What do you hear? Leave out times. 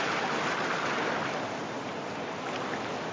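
Sea washing at the shore, a steady hiss of water with several louder surges as waves come in and break.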